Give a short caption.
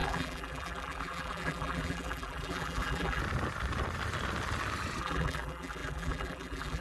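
Wind and road noise from a moving motorbike.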